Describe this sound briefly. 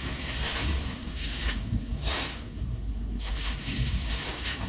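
Plastic bubble wrap crinkling and rustling in irregular bursts as it is pulled off a flat wrapped item.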